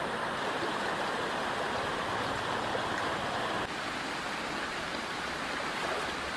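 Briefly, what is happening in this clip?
Shallow stream water flowing with a steady rush.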